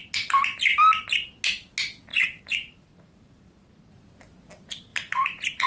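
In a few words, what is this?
budgerigar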